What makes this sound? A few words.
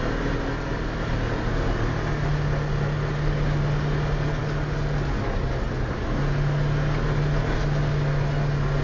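vehicle engine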